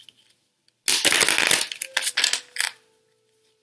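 Tarot cards being handled on a table: a dense patter of crisp clicks and slaps for about a second, starting about a second in, then a few scattered clicks.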